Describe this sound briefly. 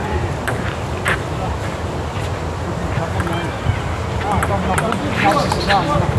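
Table tennis ball clicking off bats and an outdoor table in a rally.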